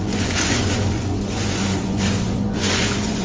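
Shredded newspaper packing rustling and crinkling in repeated swells as hands dig through it, with a louder, sharper rustle near the end. A faint steady low hum sits underneath.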